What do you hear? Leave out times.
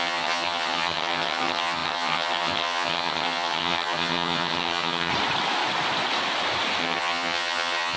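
Heavy rain pouring down steadily, an even, unbroken hiss of drops on leaves and ground.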